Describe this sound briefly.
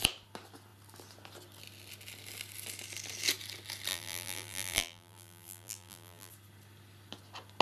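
A stuck security-seal sticker being picked, peeled and scraped off a cardboard box by fingernails.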